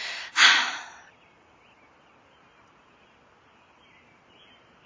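A woman takes a breath in and lets out a sigh, the sigh the louder of the two, then near silence.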